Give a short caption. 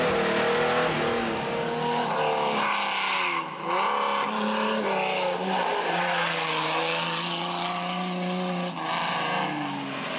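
Race car engines revving hard on a dirt track, the pitch rising and falling over and over as the cars accelerate, lift and shift gears.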